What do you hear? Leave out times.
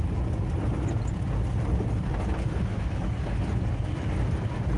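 Vehicle engine and road noise heard from inside the cab while driving a rough dirt track: a steady rumble.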